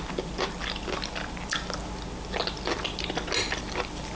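A person chewing food close to the microphone, with scattered small crunches and wet mouth clicks; one sharper crunch comes about three and a half seconds in.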